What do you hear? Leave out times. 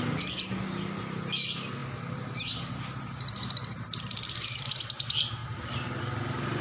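Caged lovebirds calling.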